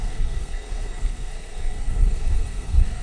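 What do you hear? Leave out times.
Outdoor launch-site ambience.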